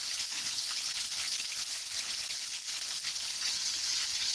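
Food frying in oil in a pan on a gas stove, a steady sizzle.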